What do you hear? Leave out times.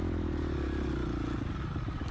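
KTM 350 XC-F single-cylinder four-stroke dirt bike engine running close to the microphone, its revs rising and falling again and again as the throttle is worked over rough trail, with a few sharp knocks from the bike.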